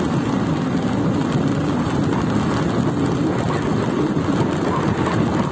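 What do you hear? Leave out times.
Steady rushing of wind on the microphone with a motorcycle running underneath, the sound of riding slowly along.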